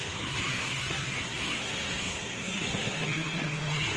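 Steady drone of a motor vehicle engine running nearby, its low hum stepping up slightly in pitch a little past halfway, with a few light clicks.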